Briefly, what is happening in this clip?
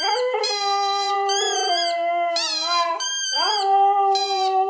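A squeaky ball squeaks in quick repeated pulses.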